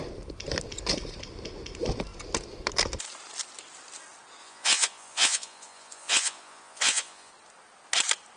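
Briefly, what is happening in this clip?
Airsoft rifles firing single shots.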